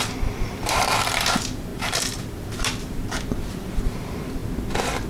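Dried salt crystals being rubbed off watercolor paper with a paper towel: a series of short, irregular scratchy rubbing strokes, one longer one about half a second in.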